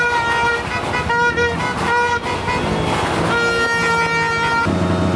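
Vehicle horns honking in long held blasts with short breaks between them. A lower, buzzier horn takes over about four and a half seconds in.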